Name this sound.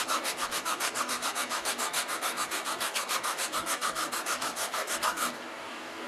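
sandpaper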